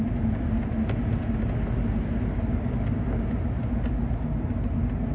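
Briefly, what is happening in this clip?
City bus running, heard from inside the cabin: a steady engine and road rumble with a low hum that fades as the bus slows in traffic.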